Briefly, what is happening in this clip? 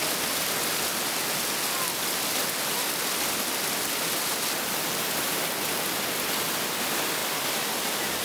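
Rocky forest stream rushing over a small cascade, a steady whitewater rush.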